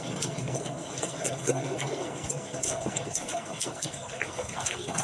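Close-up eating sounds from someone chewing and sucking the pulp of santol (cotton fruit): wet mouth smacks and clicks, a few a second.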